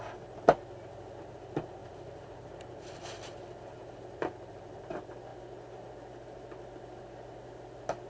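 A cardboard graphics-card box being handled and set down on a plastic tray: a few sharp knocks and taps, the loudest about half a second in, with a short rustle partway through, and a scissors snip at the box's tape seal near the end. A steady low hum runs underneath.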